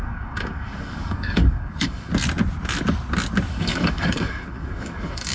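Small wrench working the T20 Torx screws under a car's glove box: two sharp metal knocks about one and a half seconds in, then a run of light clicks as the tool turns.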